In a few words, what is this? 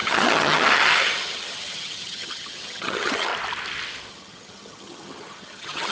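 ocean waves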